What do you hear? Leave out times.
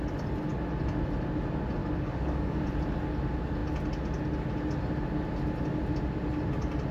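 Mercedes-Benz Citaro O530 bus's diesel engine and drivetrain running under steady load at a constant speed, heard on board: a low rumble with a steady whine over it.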